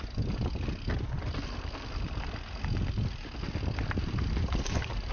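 Orbea Oiz full-suspension mountain bike descending rough rocky singletrack: a continuous rumble of wind buffeting the microphone and tyres rolling over stone, broken by frequent sharp clicks and knocks from rocks and the rattling bike.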